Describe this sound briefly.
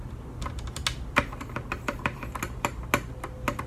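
Mechanical keyboard switches, Gateron Milky Yellow linears in a GK64X board, clacking as they are pushed in and pressed by hand.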